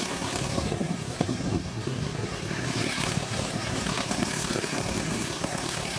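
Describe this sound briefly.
A train running along the track: a steady, loud rumble and rattle of wheels on rail.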